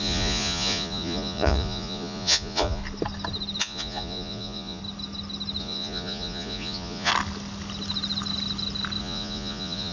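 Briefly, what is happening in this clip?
Ice cubes clinking and clattering into a tall glass in quick runs.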